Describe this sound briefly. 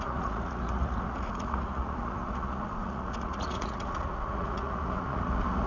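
Black Tea Bonfire X electric motorcycle on the move: wind buffeting the microphone and tyre noise on asphalt.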